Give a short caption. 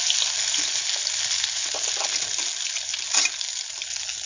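Scattered clinks and knocks of kitchen utensils.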